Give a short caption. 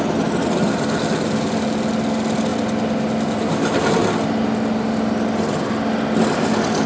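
Baumalight 1P24 PTO-driven stump grinder cutting into a hard ash stump, with the John Deere 2038R's diesel engine running steadily under load beneath the grinding.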